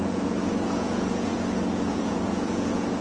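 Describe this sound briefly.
A steady mechanical hum, like a fan or air-conditioning unit running.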